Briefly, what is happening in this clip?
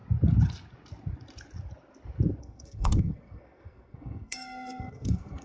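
A budgerigar's beak and claws clicking and tapping on the plastic cage rim and wire bars as it climbs.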